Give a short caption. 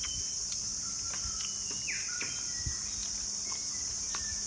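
A steady high-pitched insect drone, with birds chirping over it.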